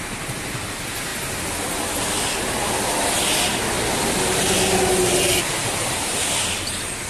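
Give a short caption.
Road traffic noise: passing vehicles rising and fading one after another.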